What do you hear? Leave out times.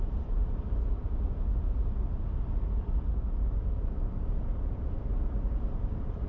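Steady in-cabin road noise of a car driving along a highway: a low, even rumble of tyres and engine with no changes.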